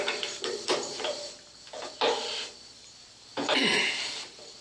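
Metal clicks and clinks from a drill press's keyed chuck and a straight carbide-tipped router bit being handled and fitted, in four or so short bursts with pauses between.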